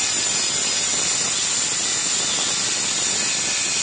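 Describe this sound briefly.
Handheld electric tile cutter running at full speed and cutting lengthwise through a tile strip along a marked line: a loud, steady high whine over the grinding of the blade in the tile.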